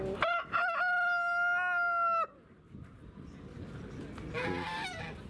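A rooster crowing once: two short notes, then one long held note of about a second and a half that cuts off sharply.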